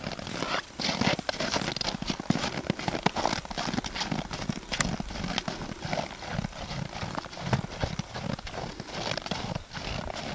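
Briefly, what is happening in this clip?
Hoofbeats of a ridden American Paint Horse trotting on snow: many short footfalls in quick, uneven succession.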